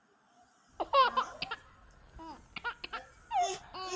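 A young girl giggling in short high-pitched bursts, starting about a second in.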